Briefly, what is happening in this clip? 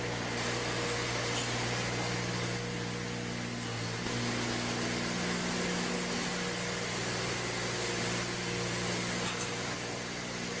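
Motor of a FarmClean cubicle-cleaning cart running steadily, a hum with a hiss over it, as its rotating brush works the cow stalls.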